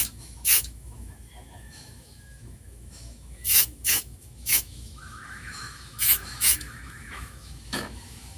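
Short hissing bursts of spray paint, about eight in all, some coming in quick pairs, as the homemade tool is painted.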